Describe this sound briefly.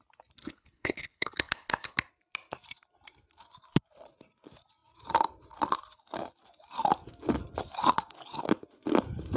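Baked clay being bitten and chewed right at a close-held lavalier microphone: sharp crunches and gritty grinding between the teeth.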